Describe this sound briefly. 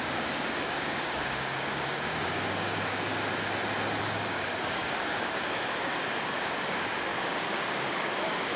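Steady rush of water pouring over a spillway weir.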